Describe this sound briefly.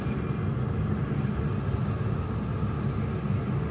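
Tteokbokki sauce simmering in a frying pan, a steady low bubbling.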